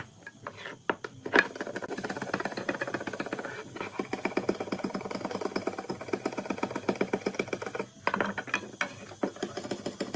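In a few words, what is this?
miter saw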